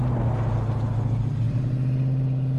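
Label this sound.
car engine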